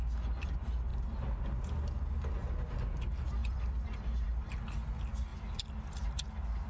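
Steady low rumble of a car idling, heard inside the cabin, with scattered short clicks from chewing and chopsticks.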